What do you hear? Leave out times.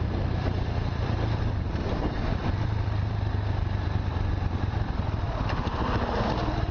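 KTM 690 Duke's single-cylinder engine running through an Akrapovic slip-on exhaust with the catalytic converter bypassed.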